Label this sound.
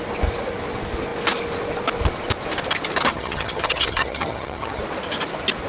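dishes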